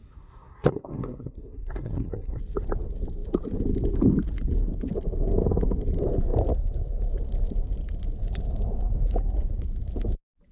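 Underwater camera audio: a muffled low rumble with many small clicks and bubbling crackles. It starts about half a second in and cuts off suddenly near the end.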